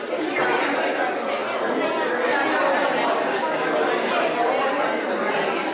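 A congregation chatting, many overlapping conversations at once with no single voice standing out.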